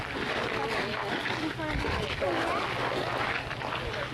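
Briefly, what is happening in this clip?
Indistinct voices of people talking, with footsteps on a path.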